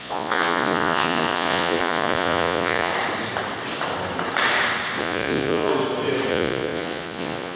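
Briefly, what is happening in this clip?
Table tennis ball clicking back and forth off the bats and the table in a run of rallies, with short pauses between points.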